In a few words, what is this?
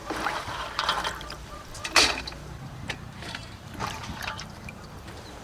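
water splashing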